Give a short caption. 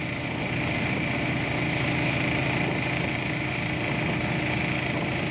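Bruce SGV-400 vibratory pile hammer driving a steel sheet pile, a loud steady mechanical drone together with the engine of its hydraulic power pack.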